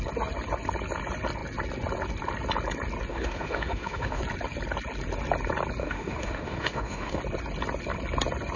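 A metal pot of chicken curry bubbling steadily over a wood fire, faint, with scattered small clicks.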